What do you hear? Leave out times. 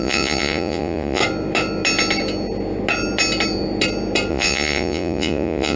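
Blacksmith's hand hammer striking an iron bar on an anvil, each blow ringing out, in quick runs of strikes.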